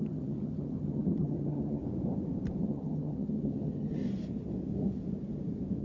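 Thunder from a distant thunderstorm: a continuous low rolling rumble.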